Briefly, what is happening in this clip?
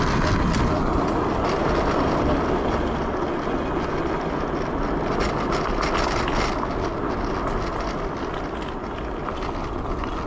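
Yugen RX11 electric scooter riding along a road: steady wind and road noise with a running hum around the mid range.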